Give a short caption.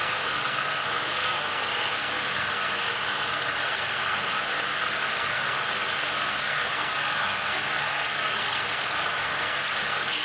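Wood lathe running while a hand-held turning chisel cuts a spinning wooden spindle, a steady scraping hiss of wood shavings being peeled off.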